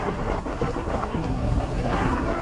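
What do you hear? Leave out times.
Mountain bike being ridden over a rough dirt and rock trail: tyres grinding over the ground and the bike rattling, with wind rumbling on the microphone.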